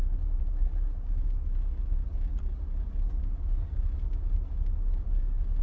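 Outdoor field recording dominated by a steady low rumble, with a few faint ticks.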